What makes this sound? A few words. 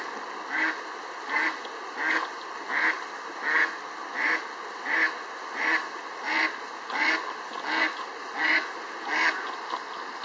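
duck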